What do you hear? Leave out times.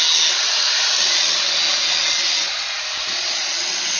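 Electric angle grinder running against the steel blades of a forage chopper, a steady high grinding hiss as the dull blades are sharpened.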